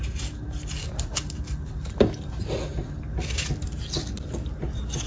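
Kitchen knife cutting salad vegetables held in the hand rather than on a chopping board: faint, scattered cutting clicks and scrapes over a low background hum.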